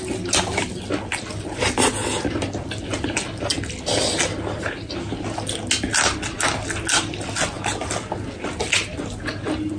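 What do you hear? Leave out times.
Close-up chewing and biting as two people eat rice and mutton curry with their hands, with many short, sharp crunches and mouth clicks scattered throughout.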